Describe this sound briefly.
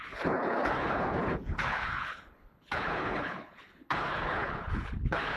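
Corrugated metal roof sheets being wrenched off a steel roof frame.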